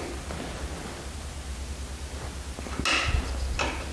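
Pillar drill humming low and steady after drilling a hole through steel, with a sharp metallic click about three seconds in and a fainter one near the end.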